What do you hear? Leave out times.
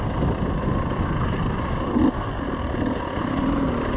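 300cc two-stroke Husqvarna dirt bike engine being ridden along a dirt trail, its revs rising and falling as the throttle is worked, over a steady rough rush of noise.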